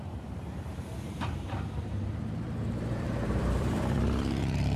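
Road traffic going by, with a heavy engine growing louder from about halfway through as it comes closer. Two short sharp clicks come just before that.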